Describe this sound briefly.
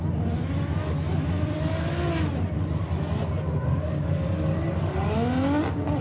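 Car engines idling with a steady low hum.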